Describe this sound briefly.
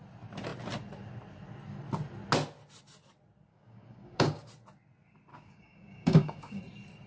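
Kitchen knife chopping raw chicken into small pieces on a plastic cutting board: sharp, irregular chops striking the board, about fifteen of them. A faint steady low hum runs underneath.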